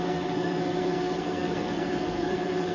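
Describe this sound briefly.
Diesel-electric locomotive engines idling: a steady drone with several held humming tones.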